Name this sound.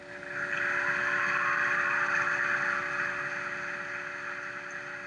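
applause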